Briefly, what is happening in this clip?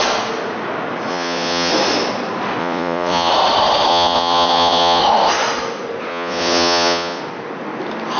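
A karateka's deep, forceful Tensho kata breathing.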